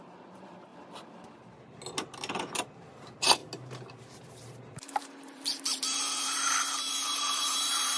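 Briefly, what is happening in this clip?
Ridgid cordless rotary tool spinning a wire wheel against a rusty steel chisel, brushing off the rust.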